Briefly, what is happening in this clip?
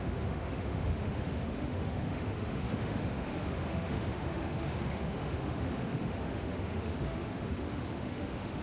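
Storm noise: a loud, steady rush of wind and water with no break, typical of severe-weather footage.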